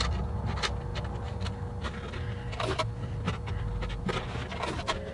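Scattered light clicks and taps as strips of tape are pressed on to hold wooden binding around the edge of a guitar body, over a faint steady hum.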